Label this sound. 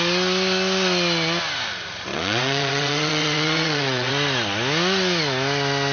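chainsaw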